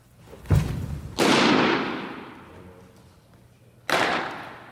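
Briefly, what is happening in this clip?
A baseball pitch.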